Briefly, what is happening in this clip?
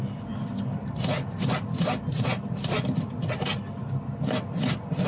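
Kitchen knife slicing a red bell pepper into strips on a plastic cutting board.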